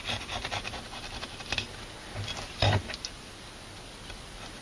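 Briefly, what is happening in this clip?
A large knife cutting along the backbone of a small largemouth bass on a cutting board to take off a fillet. Faint scraping strokes come in a few runs.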